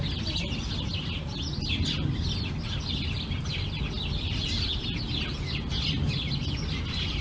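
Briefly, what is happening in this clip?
A busy, continuous chorus of many small songbirds chirping and twittering, with no pause, over a faint low rumble.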